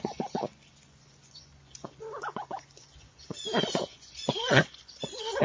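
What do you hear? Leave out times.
White Pekin-type domestic ducks giving short, low quacks and chatter while they feed, in clusters of a few calls with quiet gaps between.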